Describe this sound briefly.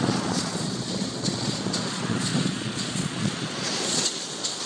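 Surf washing on a shingle beach.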